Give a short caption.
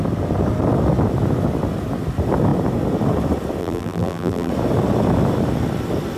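Kubota tractor's diesel engine running steadily under load as it drags a loaded trailer through deep water.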